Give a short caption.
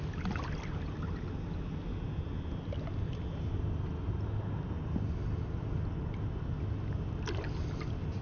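River water sloshing against the side of a boat over a steady low rumble, as a flathead catfish is lowered into the water by hand and released.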